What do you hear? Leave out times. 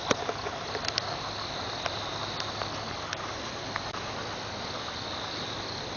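Crickets chirping steadily in a pulsing high chorus.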